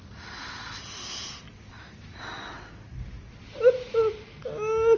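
Close, soft breathing, then from about four seconds in a woman's short, high, wavering whimpers, the last one held about half a second.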